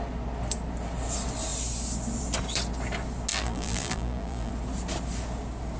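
A smartphone and its plastic screen film handled by hand: several sharp clicks and taps, with a brief crinkly plastic rustle about a second in.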